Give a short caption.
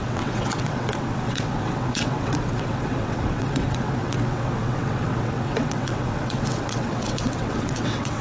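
A steel lock pick working the pin stack of a 7-pin Assa Abloy brass lock cylinder under tension, giving faint, irregular metallic clicks and ticks, about a dozen sharper ones spread unevenly, over a steady low hum.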